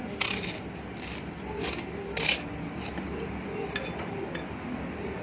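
Kitchen knife cutting peeled raw green mango held in the hand, a handful of short crisp cuts and light clicks against the plate, spaced irregularly.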